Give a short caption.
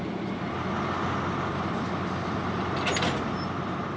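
Diesel locomotive engine idling steadily.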